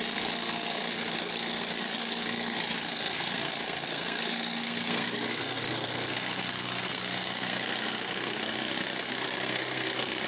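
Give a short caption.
Motorcycle engine running, belt-driving a piston air-compressor pump; a steady mechanical running sound mixed with the pump's working.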